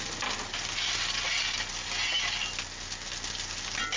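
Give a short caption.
Narrow-gauge steam locomotive cab at the firebox: a steady hiss and crackle, broken by frequent sharp metal clanks and knocks as the fire is banked with coal and water for the night.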